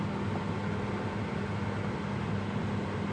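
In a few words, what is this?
spoon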